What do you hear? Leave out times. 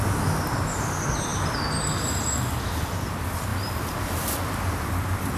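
Outdoor park ambience: a steady low rumble with small birds chirping now and then over it.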